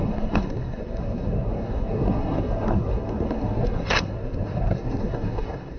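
An off-road bike's wheels rolling fast over a rough, leaf-covered dirt trail, with a steady rattle and rumble and scattered knocks from the bumps, one sharp knock about three and a half seconds in.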